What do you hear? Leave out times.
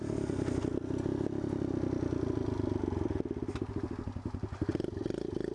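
Kawasaki KLX110's small air-cooled single-cylinder four-stroke engine under way on a dirt trail, its pitch repeatedly climbing and dropping as it revs up and the throttle eases or the gears change. Rattle and scraping from the bike and tyres on loose dirt run under the engine.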